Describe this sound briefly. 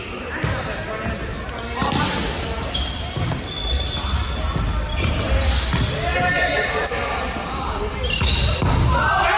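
Indoor volleyball play on a hardwood court.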